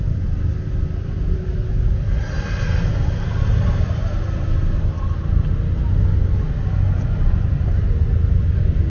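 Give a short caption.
Low, continuous rumble of street traffic.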